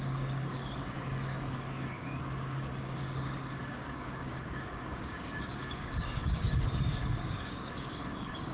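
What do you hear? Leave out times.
Small birds chirping in short scattered phrases over a steady low hum.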